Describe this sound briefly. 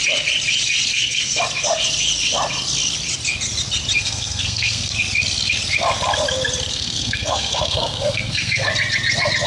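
Swiftlet lure sound of swiftlet calls: continuous rapid high-pitched twittering trills.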